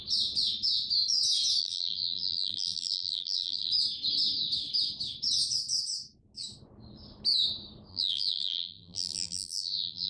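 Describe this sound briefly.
White-eye singing: a long, rapid, high-pitched twittering warble, broken by a few short pauses.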